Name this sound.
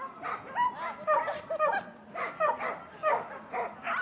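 dog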